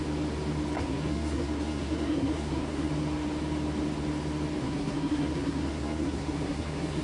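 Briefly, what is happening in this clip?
A machine running with a steady, unchanging hum at a constant pitch.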